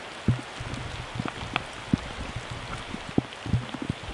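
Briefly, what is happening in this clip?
Rain pattering, with irregular close taps and a few soft low thumps scattered through it.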